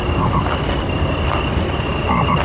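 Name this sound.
frog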